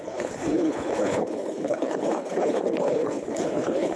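Gravel bike riding slowly over a rough, rocky trail strewn with leaves: the tyres crunch over the stones, with scattered knocks and rattles from the bike and a steady rumble of wind on the microphone.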